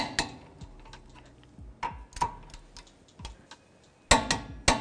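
Click-type torque wrench with a 17 mm socket tightening the front brake caliper bracket bolts to 80 foot-pounds: sharp metallic clicks in small clusters as it ratchets and clicks over at the set torque.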